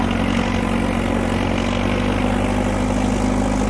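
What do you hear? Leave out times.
Tracked bulldozer's diesel engine running steadily at an even speed, with no revving.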